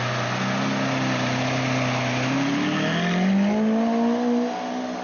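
Lamborghini Aventador's naturally aspirated 6.5-litre V12 pulling away at low revs. Its note steps up just after the start, climbs steadily from about two and a half seconds in, then fades as the car moves off.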